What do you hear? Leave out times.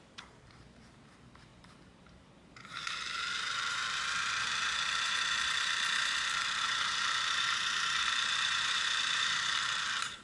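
Plarail battery toy locomotive's small electric motor and gearbox whirring steadily with its wheels spinning free in the air.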